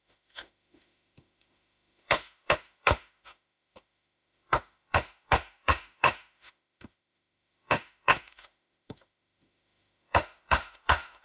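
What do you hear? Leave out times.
Chopping with a blade against wood.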